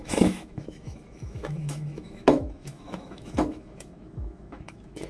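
Close-miked eating sounds: a noisy slurp of noodles from a bowl, then chewing with a few sharp, wet mouth sounds about a second apart.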